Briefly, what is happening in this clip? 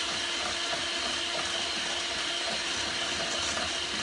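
Electric hand mixer beating egg yolks in a stainless steel bowl.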